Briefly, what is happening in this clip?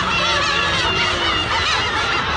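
Many black-tailed gulls calling over one another in a crowded breeding colony: a continuous chorus of short, overlapping cries.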